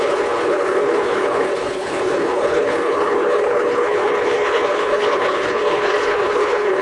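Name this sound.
steam whistle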